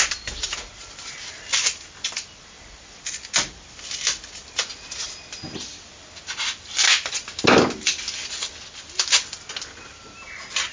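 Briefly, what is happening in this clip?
Scattered small clicks, taps and rustles of hands fitting small adhesive spacers onto the ridges of a bus's bare steel wall panel.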